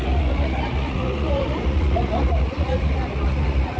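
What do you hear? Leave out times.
A passenger boat's engine running with a steady low rumble, under the chatter of many passengers talking at once.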